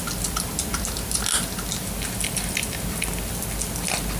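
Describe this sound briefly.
Miniature schnauzer puppy chewing and gnawing a chicken drumstick: scattered clicks and crunches of teeth on meat and bone.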